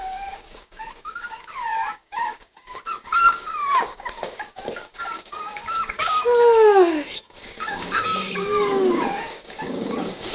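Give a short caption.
A litter of Jack Russell Terrier puppies whining and yipping in short high calls throughout.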